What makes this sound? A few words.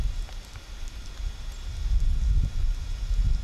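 wind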